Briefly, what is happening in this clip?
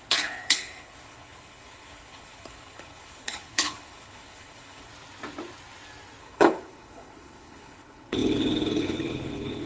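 Metal spatula stirring and scraping jackfruit in a stainless steel wok, with many sharp clicks against the pan.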